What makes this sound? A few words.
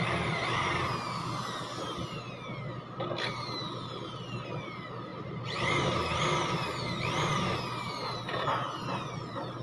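drill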